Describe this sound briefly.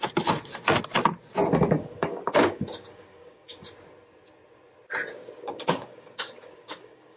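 Rapid clicking and rattling of plastic hose connector clips and corrugated flex tubes being worked loose from a bracket by hand.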